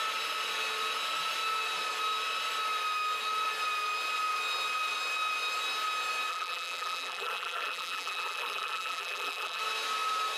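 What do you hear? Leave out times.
Skil handheld belt sander with an 80-grit belt running steadily while sanding the face of a cedar board along the grain: a steady motor whine over the rasp of the belt on the wood.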